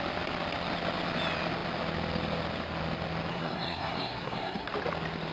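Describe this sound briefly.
Shallow lake water lapping and sloshing softly around a small child floating and kicking in arm floaties, with a few small sharp splashes or ticks. A low steady hum runs underneath.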